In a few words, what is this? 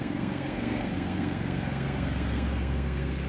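engine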